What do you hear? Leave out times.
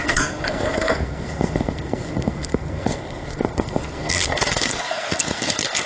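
Hand tools and brake parts being handled on a motorcycle's front fork while the brake parts are removed.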